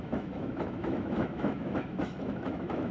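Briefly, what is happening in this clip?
Class 20 diesel locomotive's English Electric eight-cylinder engine working hard under power as it approaches and passes.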